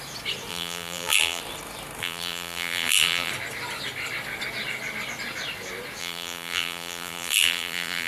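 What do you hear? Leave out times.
Middle spotted woodpecker nestling calling from its nest hole.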